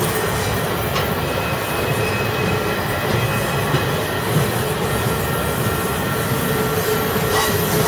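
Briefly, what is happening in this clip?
Railroad cars rolling past: steel wheels rumbling on the rails, with thin steady wheel squeal tones coming and going over the top.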